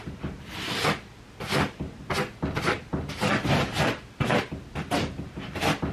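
Fabric of a mattress encasement rustling and swishing in a series of short tugs, about one or two a second, as it is pulled down over a mattress.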